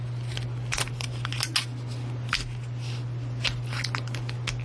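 Irregular sharp plastic clicks and taps as an 18650 lithium-ion cell is handled and pushed into a black plastic single-cell holder against its spring contact, over a steady low hum.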